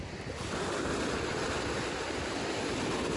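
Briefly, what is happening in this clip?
Small waves breaking and washing up a sandy beach, the surf swelling and fading several times, with wind buffeting the microphone.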